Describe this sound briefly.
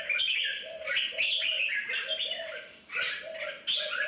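Caged red-whiskered bulbul singing loud, bubbly phrases over and over with short pauses between them, with two brief knocks among the phrases.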